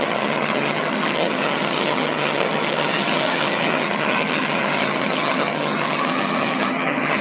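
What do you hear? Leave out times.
Balkar combine harvester running steadily while harvesting rice: a constant diesel engine drone mixed with the whir of its cutting and threshing machinery.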